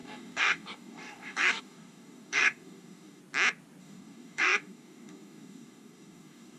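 Ducks quacking: a run of quick, softer quacks, then five loud quacks about a second apart.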